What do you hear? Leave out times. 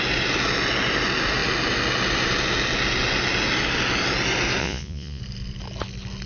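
A pressure washer wand blasts a high-pressure water jet across exposed-aggregate concrete, a loud steady hiss over the steady hum of the pressure washer's motor.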